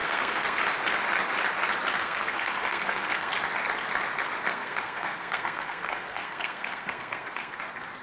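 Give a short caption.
Audience applauding.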